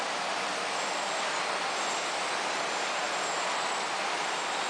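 Nougat cooking and mixing machinery running, a steady, even rushing noise with no distinct beats or strokes.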